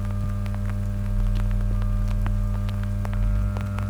Weißwasser, Germany - Transformer 2– eletrical hum, spattering rain
The small transformer next to the larger oddly makes a deeper hum.
Weißwasser/Oberlausitz, Germany